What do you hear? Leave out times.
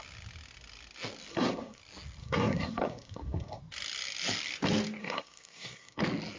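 Trials bike knocking and thudding on a paved path several times, as it is let go during trick attempts and drops or bounces on its wheels, with a short metallic rattle after some of the knocks.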